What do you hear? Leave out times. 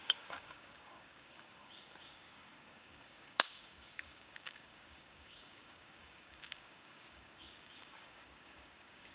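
Plastic spoon clinking and tapping against small ceramic bowls while spices are spooned out: scattered sharp clicks in small groups.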